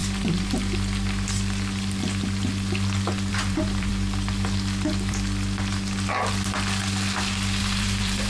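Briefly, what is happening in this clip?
Chopped pork sisig sizzling in a nonstick frying pan, with a spatula stirring and knocking against the pan in short scattered clicks and scrapes. A steady low hum runs underneath.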